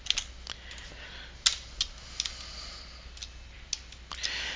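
Computer keyboard and mouse clicking: about a dozen light, irregularly spaced clicks as keys are pressed and the mouse is clicked.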